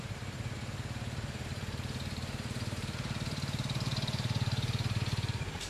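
A small engine idling steadily with a fast, even pulse, growing a little louder about three and a half seconds in.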